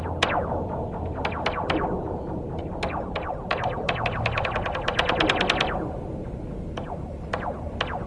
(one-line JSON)
{"title": "Green Bridge, Brisbane permanent installation", "latitude": "-27.50", "longitude": "153.02", "altitude": "3", "timezone": "GMT+1"}